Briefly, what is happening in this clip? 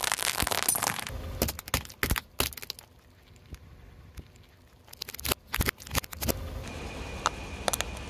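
A car tyre rolling over and crushing brittle plastic, glass and wooden objects: several separate runs of sharp cracks, snaps and crunches, with short quieter gaps between them.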